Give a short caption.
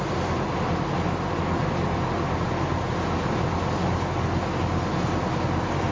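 Steady low drone of a ship's engine.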